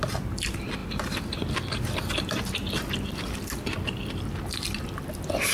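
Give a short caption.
Close-miked eating sounds: a person chewing a mouthful of rice and coconut-milk curry eaten by hand.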